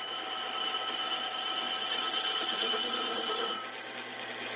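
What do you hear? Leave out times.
Lathe tool scraping across a spinning rusty cast-iron brake rotor, a gritty rasping hiss over the steady whine of a small lathe-mill-drill running.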